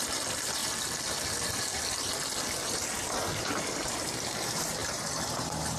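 Garden hose running: a steady rush of water, with a couple of sharp clicks near the end.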